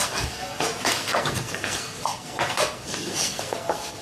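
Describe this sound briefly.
Scattered light clicks and knocks as a Rottweiler mouths and paws a plastic toy on a bed.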